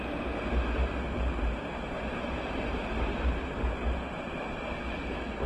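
Double-deck passenger coaches rolling past along the platform: a steady rumble and rush of wheels on rail. It drops away near the end as the last coach clears.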